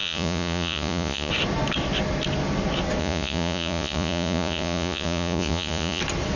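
Irregular light clicks and ticks, a few each second, over a steady low background hum.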